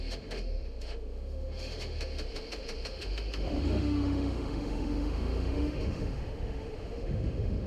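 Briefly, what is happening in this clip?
Motorcycle riding off with its engine running loudly on a helmet camera.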